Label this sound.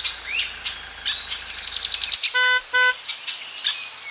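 tractor engine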